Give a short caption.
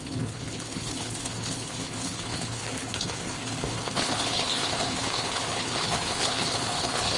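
Raw bacon strips sizzling in a nonstick frying pan. The sizzle starts faint and grows steadily louder as the pan heats.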